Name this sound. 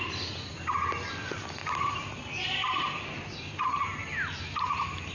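bird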